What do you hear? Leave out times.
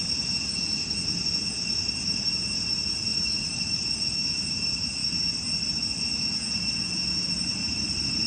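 Steady outdoor insect chorus: a continuous, high-pitched shrill drone that holds two steady pitches without a break.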